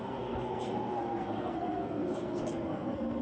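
Interior running sound of a JR East E231 series 800 subseries train slowing into a station: a steady rumble with the whine of the traction motors gliding down in pitch.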